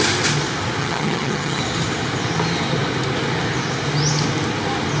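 Steady outdoor background noise, a constant low rumble and hiss with no distinct event, with a few faint short high chirps partway through.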